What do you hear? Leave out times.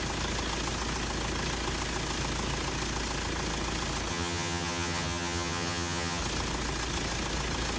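BMW 3 Series E90 engine idling steadily, with the air conditioning running, heard from the open engine bay.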